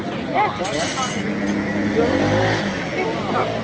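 A motor vehicle running past on the street, louder through the middle, under people's chatter.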